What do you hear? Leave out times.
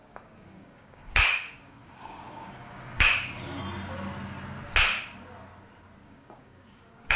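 Tok sen massage: a wooden mallet striking a wooden stick held against the neck, giving sharp wooden knocks with a brief ring.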